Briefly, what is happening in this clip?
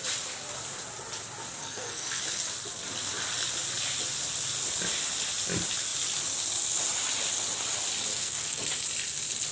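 Domestic pig moving about and nosing its concrete pen, with a few short, scattered snuffles and knocks over a steady high hiss.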